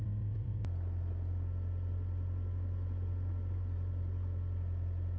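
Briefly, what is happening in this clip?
Yanmar excavator's diesel engine running, its note repeatedly rising and easing as the hydraulics load up to swing and lift the arm.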